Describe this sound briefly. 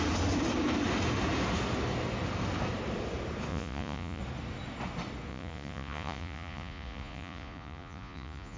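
Diesel multiple unit passing close by.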